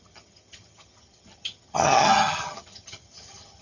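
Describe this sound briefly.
Chopsticks clicking against a small ceramic bowl during eating, in scattered light taps.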